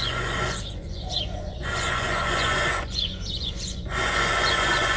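Three hissing rushes of air and water, about a second each, through a thin plastic level hose worked into a cut copper water pipe to draw out the water left in the line before soldering. Small birds chirp faintly throughout.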